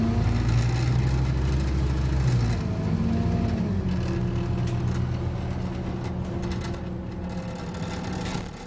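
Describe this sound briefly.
Scania OmniCity double-decker bus engine heard from inside the passenger saloon while driving.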